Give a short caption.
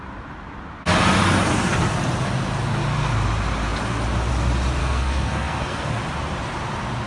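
City street traffic: a steady hum of passing cars, cut into several short stretches that start and stop abruptly.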